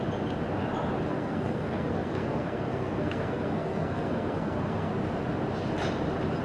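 Steady background noise of the hall, an even rumble with no one speaking, with a few faint clicks scattered through it and a sharper tick about six seconds in.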